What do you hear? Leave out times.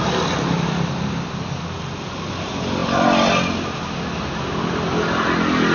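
Road traffic passing by.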